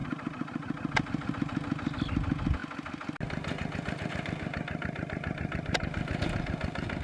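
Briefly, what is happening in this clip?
Kubota RT140 walking tractor's single-cylinder diesel engine chugging steadily as it pulls a plow through a flooded rice paddy.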